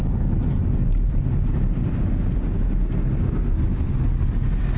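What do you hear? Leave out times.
Steady low rumble of a car driving, road and engine noise heard inside the cabin.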